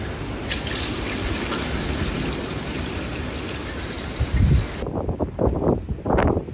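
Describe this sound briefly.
Diesel poured by hand from an open can into a tractor's fuel tank.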